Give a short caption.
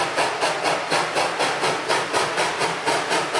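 Narrow-gauge steam locomotive exhaust chuffing in a fast, steady beat as it approaches and passes.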